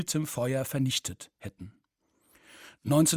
zwischen kalte kueche und tettau - am weg
Produktion: Deutschlandradio Kultur/Norddeutscher Rundfunk 2009
18 August 2009, ~17:00